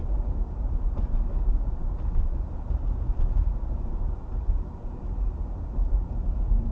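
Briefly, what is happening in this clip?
A car driving on a paved road, heard from inside the cabin: a steady low rumble of road and engine noise.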